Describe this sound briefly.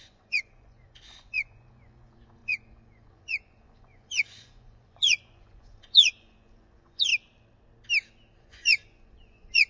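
Osprey calling.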